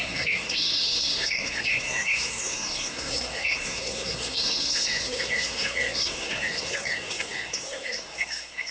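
Several birds singing together, with many short repeated chirps, higher twittering calls, and two brief buzzy trills, about half a second in and again about four and a half seconds in. A low, thin whistled note comes and goes through the middle, over a faint steady hiss.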